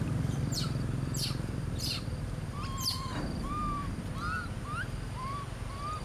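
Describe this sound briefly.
Baby macaques calling.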